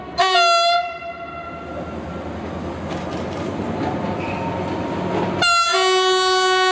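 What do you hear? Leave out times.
Train horn sounding three short blasts.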